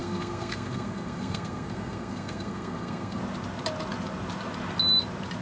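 A spoon stirring flour in a glass bowl as cold water is poured in: faint scraping and small ticks, with one sharp click near the end.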